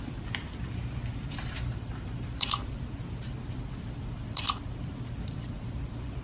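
Two sharp double clicks, about two seconds apart, over faint steady room noise.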